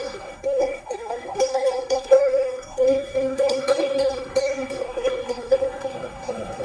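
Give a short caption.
Many bells worn by a grazing flock of sheep, ringing and clanking together with lots of overlapping tones.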